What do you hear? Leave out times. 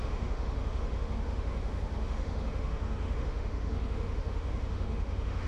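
Motorcycle engine idling steadily, heard from the saddle as a deep rumble.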